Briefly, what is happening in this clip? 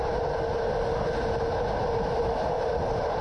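Passenger train running steadily, heard from inside a carriage at the window: a continuous rumble of wheels on rails, with a mid-pitched hum that comes and goes.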